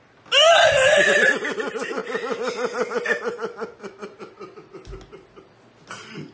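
A woman bursting into loud laughter about half a second in, loudest at the start, then a long run of rapid laughter that gradually fades.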